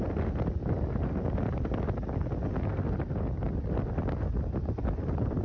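Wind buffeting the microphone: a loud, dense low rumble with no clear tone.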